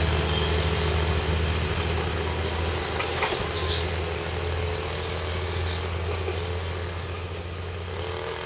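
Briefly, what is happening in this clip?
WA89-series diesel railcar's engine working hard as it pulls away and draws off, fading steadily into the distance.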